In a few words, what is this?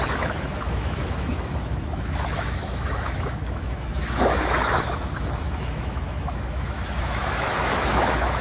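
waves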